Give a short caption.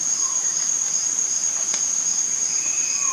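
A steady, high-pitched insect drone.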